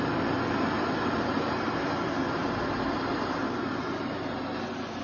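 Bobrick B-750 electric hand dryer running: a steady rush of blown air over a low motor hum, easing off slightly near the end.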